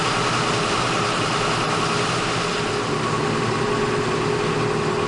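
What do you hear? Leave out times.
John Deere 6930 tractor's six-cylinder diesel engine running steadily while pulling a four-furrow reversible plough.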